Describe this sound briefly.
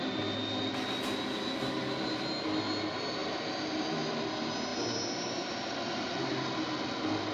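Small gas-turbine engine of an RC model jet running on the ground: a steady rushing jet noise with a high whine that rises and falls in pitch several times as the throttle is worked.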